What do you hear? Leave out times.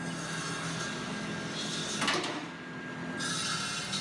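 Corn kernel cutting machine running.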